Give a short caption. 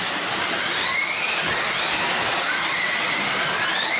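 Several electric off-road RC buggies racing on a carpet track: overlapping high motor whines rise in pitch again and again as the cars accelerate, over a steady hiss of motors and tyres.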